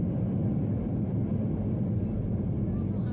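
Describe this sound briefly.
Airliner cabin noise through landing.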